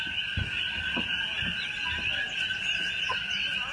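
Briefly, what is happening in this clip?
A dense, steady chorus of calling frogs, with scattered soft low thumps.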